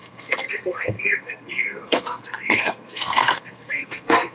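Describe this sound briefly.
Cardboard trading-card box and its packs being handled and opened on a table: irregular rustling, scraping and clicking.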